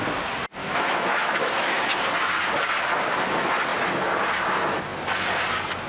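Pressure-washer jet spraying water onto a car, a steady loud hiss with a brief break about half a second in.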